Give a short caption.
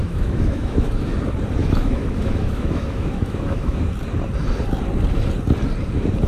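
Wind buffeting the microphone of a bicycle riding along a road at speed: a steady low rumble that rises and falls in gusts.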